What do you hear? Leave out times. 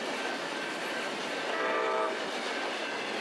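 Freight cars rolling past close by: a steady rumble of steel wheels with clicking over rail joints and thin, steady wheel squeal.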